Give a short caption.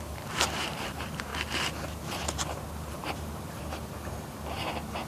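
Scattered clicks, scrapes and rustles of a phone being handled and moved about.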